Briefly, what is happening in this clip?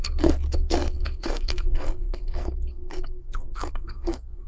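Close-miked chewing of crunchy chocolate flake cereal.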